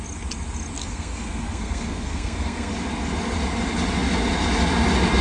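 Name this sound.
freight train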